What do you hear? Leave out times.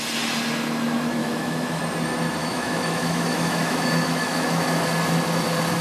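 Chiltern Railways Class 168 "Clubman" diesel multiple unit running in along the platform.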